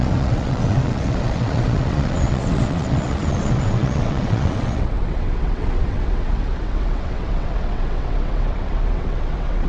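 Rushing whitewater of a waterfall and river pool, a loud steady roar, for about five seconds. It then cuts abruptly to a Jeep driving slowly over a rocky trail: a steady low rumble, with sharp clicks and knocks in the last second or two.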